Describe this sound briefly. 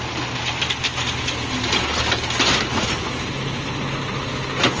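Recycling collection truck's engine running steadily, with air-brake hisses and several knocks of bins and machinery.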